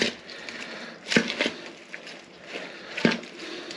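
Salad being stirred in a bowl: rustling with four sharp knocks of the utensils against the bowl.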